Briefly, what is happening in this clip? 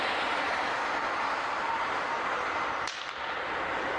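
Airbus A319-112's CFM56 turbofan engines at landing power, a steady jet rush as the airliner flares and touches down.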